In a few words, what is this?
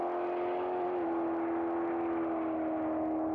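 car engine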